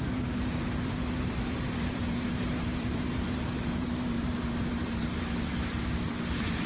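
Pacific Ocean surf breaking and washing onto a sandy beach: a steady rushing noise with a low rumble, the hiss growing a little near the end. A steady low hum runs underneath.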